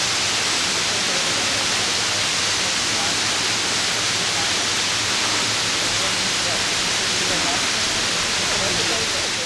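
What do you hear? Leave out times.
Waterfall.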